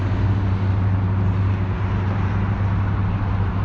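Steady road traffic on the highway bridges: a continuous low hum under a broad rush of tyre and engine noise.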